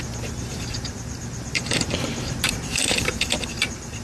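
Small clicks and scratchy rustles of fingers working thin lamp leads and heat-shrink tubing against a metal lamp bracket. They come in scattered bursts in the second half, the loudest about three seconds in.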